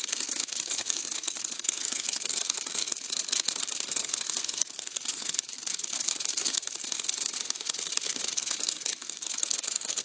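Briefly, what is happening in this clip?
Paper film projector kit running, its small mechanism clattering in a rapid, steady run of fine clicks as it advances the printed paper film, with a strong high hiss over it.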